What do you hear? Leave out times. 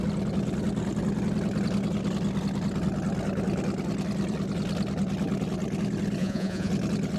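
Cigarette Racing Aeromarine powerboat's twin engines running at low speed.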